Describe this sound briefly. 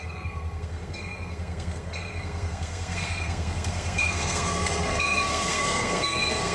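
CSX SD40 diesel locomotive approaching and passing close by. Its engine drone pulses deeply and grows louder.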